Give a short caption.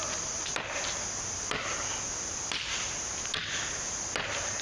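WC Knives Prepper, a custom 1095 carbon-steel chopper knife, chopping into a maple branch.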